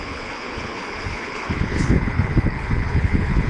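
Steady hiss with low, uneven rumbling of air buffeting the microphone, which grows louder a little under one and a half seconds in.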